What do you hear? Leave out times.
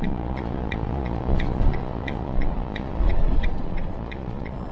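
Cab noise of a Hobby motorhome driving at motorway speed: steady engine and road rumble.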